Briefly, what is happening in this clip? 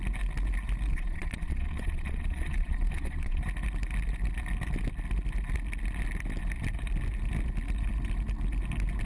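Wind buffeting the microphone of a camera riding on a mountain bike, a constant heavy rumble mixed with the rattle of tyres and bike over a dirt trail.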